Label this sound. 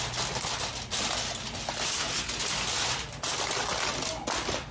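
aluminium foil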